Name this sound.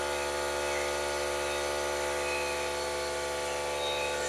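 air compressor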